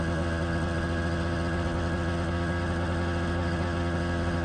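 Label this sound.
motorized bicycle engine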